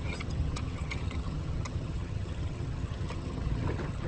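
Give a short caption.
Water lapping against a small boat's hull, with wind rumbling on the microphone.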